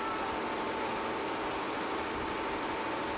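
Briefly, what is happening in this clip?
Train running at steady speed: a continuous rumble with a steady whine.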